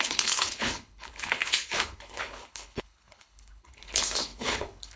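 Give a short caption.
Crunchy slime, studded with small beads, being worked by hand: squeezed and pressed again and again, giving wet crackling squishes.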